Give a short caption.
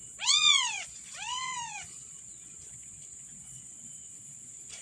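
A newborn kitten, about six days old, mewing over and over.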